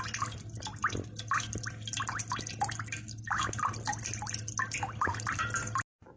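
Fermenting banana-peel liquid in a plastic bottle fizzing with many small, irregular pops and crackles as gas bubbles burst, a sign of active fermentation. The sound cuts off suddenly about five and a half seconds in, and one short noise follows just before the end.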